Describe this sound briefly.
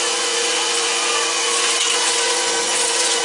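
Aerosol spray paint can hissing steadily as paint is sprayed onto grille pieces, with a steady hum underneath and a few sharp clicks.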